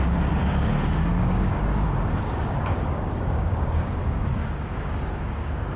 Berlin: Vermessungspunkt Friedelstraße / Maybachufer - Klangvermessung Kreuzkölln ::: 29.03.2011 ::: 10:09